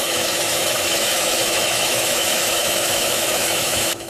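Hot water pouring from a kettle into a stainless steel pot of red lentils: a steady splashing pour that stops abruptly about four seconds in.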